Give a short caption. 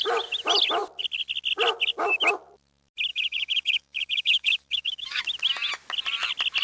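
Birds chirping in rapid high trills, with a dog barking in short runs of two or three barks a few times.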